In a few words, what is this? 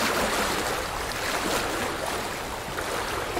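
water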